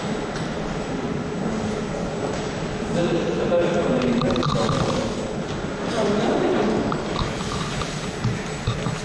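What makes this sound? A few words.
voices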